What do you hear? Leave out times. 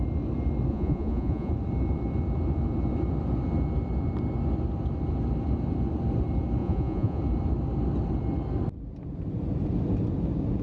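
Airbus A320 cabin noise heard from a window seat beside the engine.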